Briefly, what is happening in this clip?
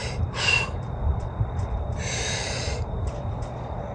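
A man taking loud, sharp breaths as he readies himself to lift a loaded barbell.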